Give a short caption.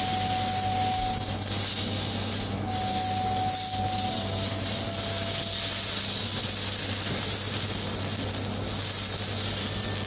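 A thick Akita beef steak sizzling steadily on a hot steel teppanyaki griddle.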